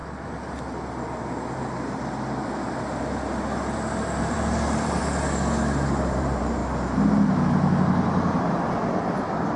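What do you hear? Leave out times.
Road traffic passing close by.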